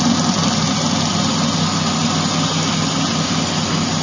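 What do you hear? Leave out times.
Lollipop stick extrusion line running: a steady machine hum with a constant hiss over it.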